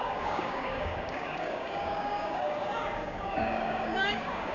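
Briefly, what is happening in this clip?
Sports-hall ambience of murmuring voices with a couple of dull thumps.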